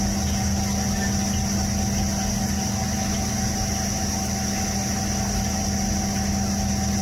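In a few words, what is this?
engine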